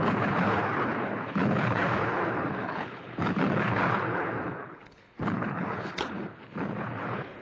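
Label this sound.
gunfire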